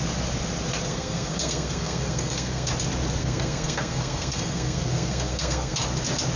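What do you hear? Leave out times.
A boat's engine running steadily under way, a constant low drone, with a scattering of sharp clicks and knocks on top.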